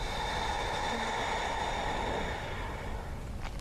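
A woman's slow, deep breath during a yoga pose, one long airy breath lasting about three and a half seconds that fades out near the end.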